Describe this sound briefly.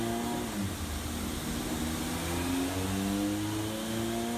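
Kawasaki Z1R's air-cooled inline-four running a pull through the gears on a chassis dyno. The engine note climbs steadily in each gear and drops sharply at three upshifts, each gear's climb longer than the one before.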